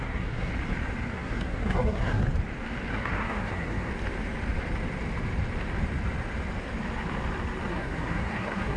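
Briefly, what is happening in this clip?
Wind rushing over the microphone of a camera on a mountain bike, with the tyres rolling over a dirt singletrack.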